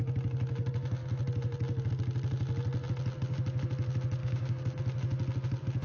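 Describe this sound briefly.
Sport ATV engine idling steadily and loudly close by.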